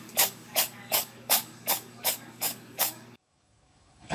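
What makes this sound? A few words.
clicks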